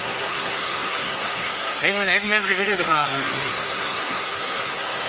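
Fast mountain stream rushing over rocks: a steady, even rush of white water.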